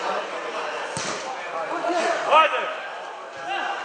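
Voices calling and shouting in a large, echoing hall, with one sharp thud of a football being kicked about a second in.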